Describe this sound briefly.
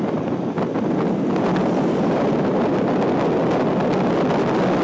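Wind buffeting the microphone of a moving vehicle, with road and vehicle noise underneath.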